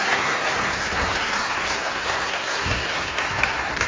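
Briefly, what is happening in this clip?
Congregation applauding.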